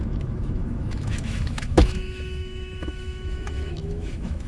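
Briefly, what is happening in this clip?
Cabin sound of a moving car recorded by a dashcam: steady engine and road rumble.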